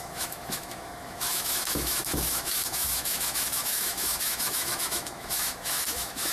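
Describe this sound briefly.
Baby wipe rubbed back and forth over a chipboard board, blending Gelatos crayon colour into the background.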